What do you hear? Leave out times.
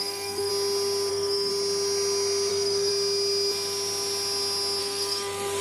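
AXYZ CNC router spindle running as a steady hum while it cuts acrylic sheet.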